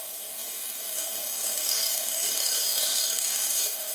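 Bowl gouge cutting a spinning wooden bowl blank on a wood lathe in a pull cut, shavings coming off in a steady high shearing noise that grows louder and brighter from about a second in until just before the end. A steady hum runs underneath.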